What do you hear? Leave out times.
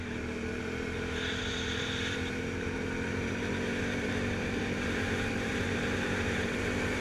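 Can-Am Outlander 1000 XT-P ATV's V-twin engine running while riding.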